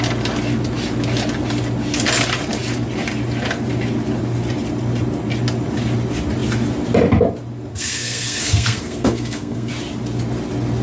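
Raw meat being emptied into a plastic freezer bag: bag rustling and soft knocks over a steady low hum, with a short burst of hiss about seven and a half seconds in.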